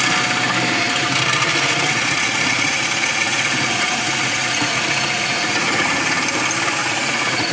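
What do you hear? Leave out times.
Power drill running under load, boring a small hole through the sheet-metal housing of a fence charger for a self-tapping screw.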